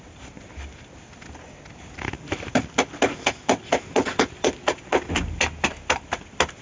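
Rapid hand slaps on a round of flatbread dough as it is flipped from palm to palm to stretch it thin for the tandoor. The slaps start about two seconds in and go on at about four a second.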